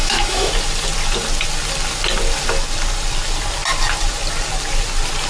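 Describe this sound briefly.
Oil sizzling steadily around breaded potato bread rolls deep-frying in a pan, with a few sharp metallic clicks as a mesh strainer knocks against the pan while the fried rolls are lifted out.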